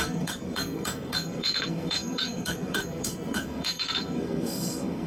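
Hand hammer striking hot 10 mm round steel bar on the anvil in quick, light blows, about three to four a second, cleaning up the transition of the taper. The blows stop for about a second near the end, then start again.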